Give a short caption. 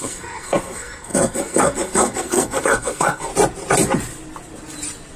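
Large tailor's shears cutting through several folded layers of cloth.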